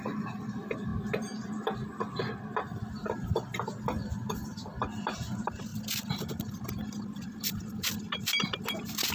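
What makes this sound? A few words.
hand tools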